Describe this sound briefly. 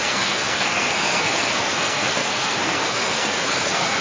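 Pond overflow water pouring over a weir and rushing across the spillway, a steady, even rush.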